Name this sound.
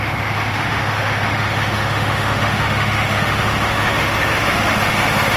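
truck engine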